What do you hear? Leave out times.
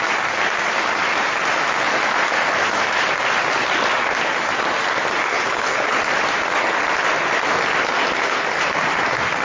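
Theatre audience giving a long, steady ovation: dense clapping with no break.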